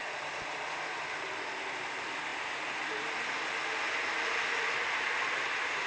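A steady, even hiss with no distinct knocks or clicks.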